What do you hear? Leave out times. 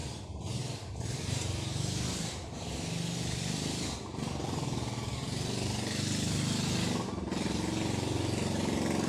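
Water rushing into two clear water filter housings as they refill after a cartridge change.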